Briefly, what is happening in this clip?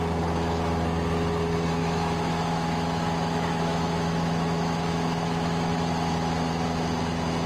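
Light single-engine airplane's piston engine and propeller running steadily in flight, heard from inside the cabin as an even drone with several fixed tones.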